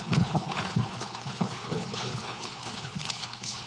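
Irregular knocks, thuds and clatter of people getting up after a meeting: chairs being moved, things handled on tables, footsteps. The knocks are strongest in the first second.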